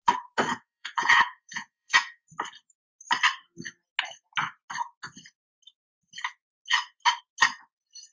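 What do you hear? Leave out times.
Poppy seeds dry-roasting in a small frying pan while a metal spoon stirs them.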